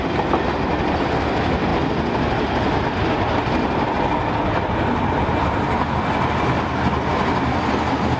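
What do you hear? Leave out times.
Passenger carriages rolling past at close range, their wheels clattering over rail joints.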